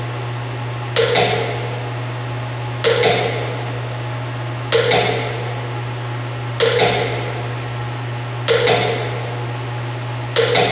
Transfer Room Pump (Loud, Clicky, Reverb, Noisy, Heavy)
A short recording of a pump at a water treatment plant. Kind of a cool, loud, regular popping sound (albeit noisy). Recorded on an iphone mic with the Rode Reporter app. Recordings are close, medium, and far distance.
ambience, chunk, click, field-recording, hum, industrial, machine, machinery, mechanical, noise, pop, pump, reverb